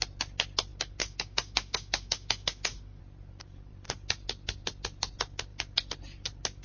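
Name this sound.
hand tool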